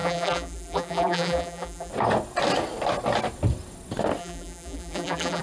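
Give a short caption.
Irregular knocks and clatter of objects being handled and moved while someone rummages for a screwdriver, with drawer and wood sounds among them.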